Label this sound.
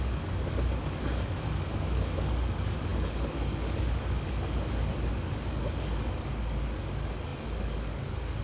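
train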